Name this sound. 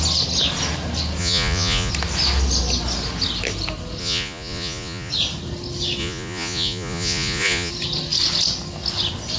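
songbird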